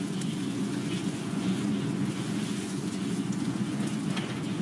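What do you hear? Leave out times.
Gas wok burner running steadily under a wok as a low rushing noise.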